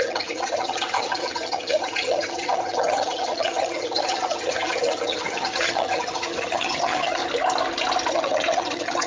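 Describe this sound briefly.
Small submersible pump running with a steady hum, feeding water into a Blue Bowl concentrator with a constant trickle and splash. Water also drips from a leaking hose connection.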